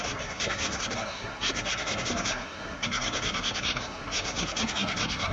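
Graphite pencil shading on sketchbook paper: faint, quick scratchy strokes in several short bursts with brief pauses between them.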